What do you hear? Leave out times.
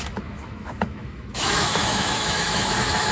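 Power drill spinning a rotary dryer-vent cleaning brush on a flexible rod inside the vent duct.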